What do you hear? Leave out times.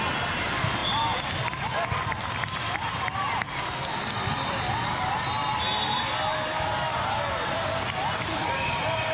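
Busy volleyball hall din: many overlapping voices of players and spectators, short sneaker squeaks on the sport court, and scattered thuds of volleyballs being hit and bounced, all echoing in a large hall.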